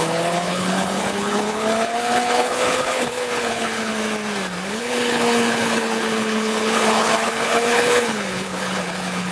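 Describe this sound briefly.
Sportbike engine heard from the rider's seat.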